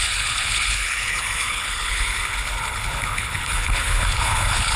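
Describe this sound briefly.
Skis hissing and scraping over packed snow on a downhill run.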